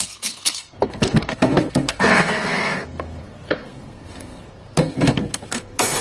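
Coffee beans clattering into an espresso machine's grinder hopper, then scattered knocks and clicks of handling the grinder and portafilter. Near the end the espresso machine's pump starts a steady hum as the shot begins.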